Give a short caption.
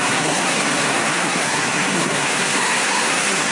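Ocean surf breaking and washing up on a sand beach.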